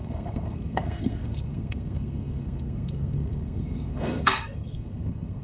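A metal ladle clinking against a metal pan of curry cooking over a wood fire: a small clink about half a second in and one loud, sharp metallic clatter about four seconds in, over faint crackling from the fire.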